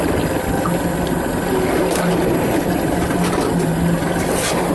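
Boat's outboard motor running steadily with a low hum, water sloshing around the stern, and a few sharp clicks.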